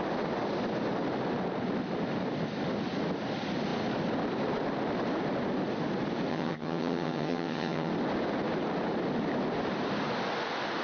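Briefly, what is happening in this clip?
Hurricane-force wind buffeting a camcorder microphone: a loud, steady rushing noise.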